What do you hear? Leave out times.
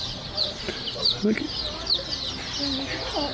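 A brooder full of baby chicks peeping without pause, many short high cheeps overlapping one another.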